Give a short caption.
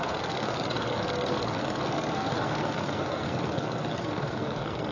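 Engines of several motorised outrigger fishing boats running steadily as the boats pass.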